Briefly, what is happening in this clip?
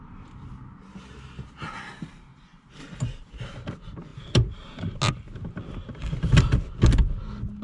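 Driver's seat of a 2008 Citroen C4 Grand Picasso being rocked back and forth on its stuck seat rails.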